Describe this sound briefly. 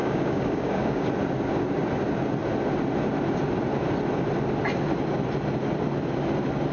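Steady roar of an airliner's turbine engines heard from inside the cabin, with a steady hum under the noise.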